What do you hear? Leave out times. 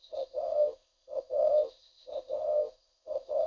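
Spotted doves cooing.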